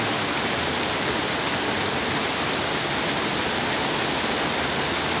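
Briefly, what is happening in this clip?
Water pouring over a mill dam spillway into the pool below.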